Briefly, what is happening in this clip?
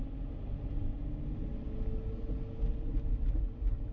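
Dodge Charger driving on city streets: a steady low rumble of engine and road noise, with the engine note rising and falling gently.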